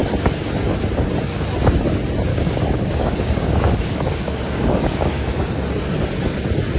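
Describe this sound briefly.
Wind buffeting the microphone over the rush of foaming water from a speeding rigid inflatable boat's wake, with the boat's motor running underneath.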